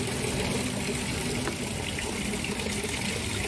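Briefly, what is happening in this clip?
Stream water running steadily over rocks by a small waterfall, a continuous hiss with a faint low hum beneath it.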